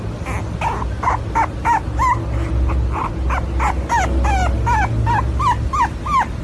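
French bulldog puppy whimpering: a long run of short, high whines that bend in pitch, about three a second, starting about half a second in.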